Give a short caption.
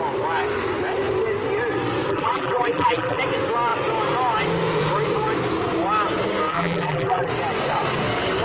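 Several super sedans, V8 dirt-oval race cars, racing together: their engines rev up and ease off again and again as the cars go through the turns, many engine notes overlapping.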